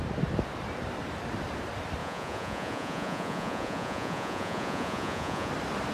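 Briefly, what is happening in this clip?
Steady rushing wind noise on the microphone.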